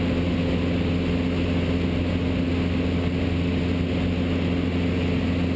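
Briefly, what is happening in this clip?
Single-engine light aircraft's piston engine and propeller droning steadily in flight, heard inside the cabin.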